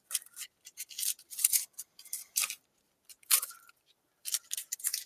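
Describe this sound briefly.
Scattered faint clicks and short crinkling rustles of trading-card booster packs and cards being handled, about a dozen small sounds spread unevenly.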